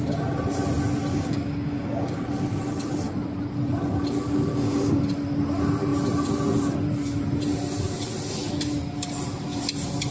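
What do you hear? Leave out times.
Automatic cabinet-door spray-painting machine running: its spray guns hiss in repeated bursts of atomising air over a steady machine hum.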